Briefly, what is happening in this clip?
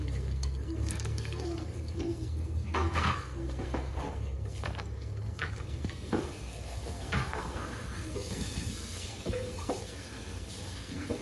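A slotted spoon scraping and knocking in a stainless steel pot, scooping cooked purple dessert pieces out of their cooking water and tipping them into a glass bowl of ice water. The knocks and clinks are scattered and irregular, with light watery splashing.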